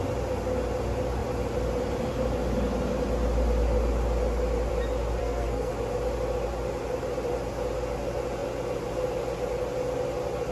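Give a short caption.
CNC vertical machining center running with its spindle turning a 4 mm end mill at 500 rpm, a steady machine hum, while the head is jogged down in Z by handwheel to touch off on the workpiece.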